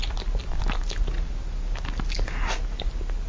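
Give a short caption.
Close-up chewing and wet mouth sounds of a soft taro paste crepe being bitten and eaten, with many small irregular sticky clicks of lips and tongue.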